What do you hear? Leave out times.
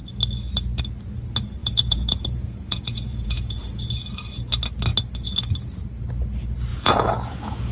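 Long acrylic fingernails tapping and scratching on a white ceramic plate.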